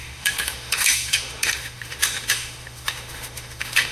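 A dozen or so irregular light metallic clinks and taps as metal pump stage parts (diffuser cups, impellers, shims) are handled and fitted together for a multistage booster pump.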